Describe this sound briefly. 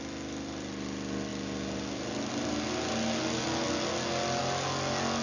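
383 small-block Chevy V8 with a cross-ram dual four-barrel intake, running hard under load through an engine-dyno pull. Every carburettor jet has just been leaned to a 68.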